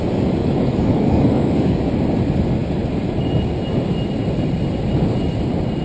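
Wind buffeting a GoPro's microphone on a moving bicycle: a steady, rough low rumble with road noise.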